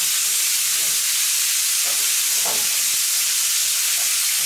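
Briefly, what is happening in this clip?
Bacon-wrapped turkey schnitzels sizzling steadily on a hot cast-iron griddle plate over a wood fire, with a few faint scrapes and taps as tongs shift the pieces.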